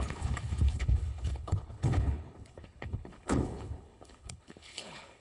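Handling noise and small knocks as people climb out of a car, then a single loud thunk of a car door being shut about three seconds in.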